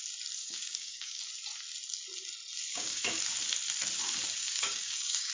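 Sliced onions, green chillies and diced carrots sizzling in oil in a metal kadai. About halfway through a metal spatula starts stirring them, scraping the pan in repeated strokes, and the frying gets louder.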